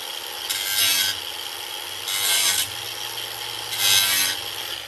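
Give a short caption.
DeWalt angle grinder running with a steady whine.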